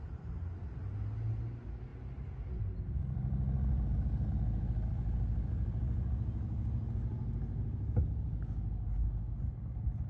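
Road traffic: a motor vehicle engine running along the street, growing louder about three seconds in and then holding steady. A single sharp click about eight and a half seconds in.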